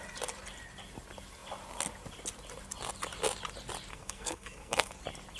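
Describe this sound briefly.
Close-miked eating sounds: a person biting and chewing crunchy raw field crab papaya salad (som tam pu na) with fresh vegetables.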